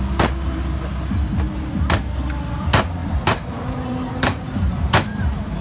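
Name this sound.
knocking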